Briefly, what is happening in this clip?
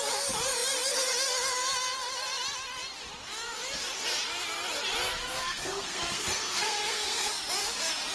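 Radio-controlled off-road racing buggies running on a dirt track, their small engines revving up and down in a high, wavering buzz as they accelerate and brake through the corners.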